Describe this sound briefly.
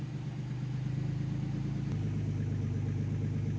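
1988 Chevrolet S10's 2.8 V6 idling loudly with an open exhaust: no muffler or tailpipe, the gases leaving straight from the cut pipe behind the catalytic converter.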